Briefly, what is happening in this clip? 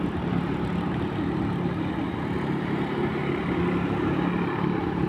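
Vehicle engine running steadily at cruising speed on the highway, with continuous road and wind noise.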